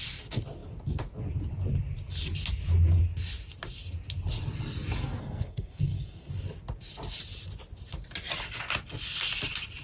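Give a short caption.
A sheet of 15 cm origami paper being folded and creased by hand: irregular rustling and crinkling as the paper is bent over, with fingers rubbing along the folds to press the creases flat.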